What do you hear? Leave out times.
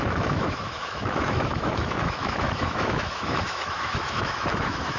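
Passenger train coaches running along the track, heard from an open doorway, with wind buffeting the microphone.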